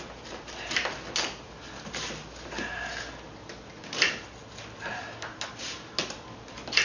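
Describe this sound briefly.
Packing material being cut up and handled on top of a cardboard box.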